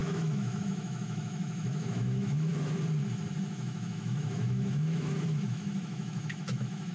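2014 Chevrolet Malibu's four-cylinder engine running unevenly, its note wavering up and down, with a misfire on cylinder 3 that the technician judges secondary-ignition related.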